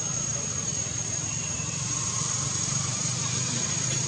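Steady outdoor background noise: a continuous low rumble with a thin, high steady whine held over it, and no distinct animal calls or knocks.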